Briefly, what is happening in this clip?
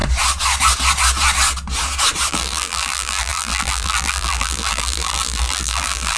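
Wide flat paintbrush scrubbing over canvas as it spreads a gel oil-painting medium, the bristles making a scratchy rubbing sound.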